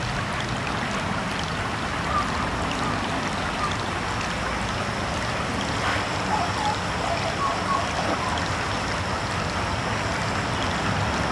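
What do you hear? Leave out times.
Steady rush of running water from a garden water feature. It fades in faintly.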